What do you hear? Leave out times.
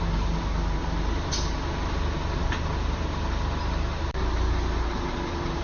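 Scania N230UD double-decker bus's five-cylinder diesel engine running under way, heard from inside the bus as a deep rumble.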